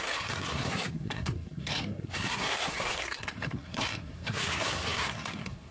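Handfuls of snail shells clattering and rattling against each other and a steel bowl and pot as they are scooped and dropped in, in uneven bursts, over a steady low rumble of wind on the microphone.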